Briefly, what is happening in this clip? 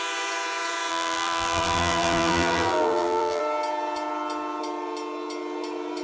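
Sand-cast Airchime Holden K3L three-chime train horn blown on 120 psi air, sounding its mellow chord.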